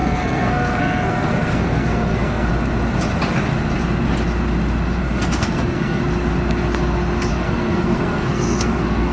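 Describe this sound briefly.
TTC H6 subway car running on steel rails through a tunnel: a steady rumble of wheels and motors with a constant hum.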